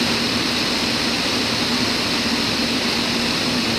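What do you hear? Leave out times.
Van's RV-10's piston engine and propeller droning steadily in flight, heard inside the cabin as an even low hum with a rushing hiss of air over it.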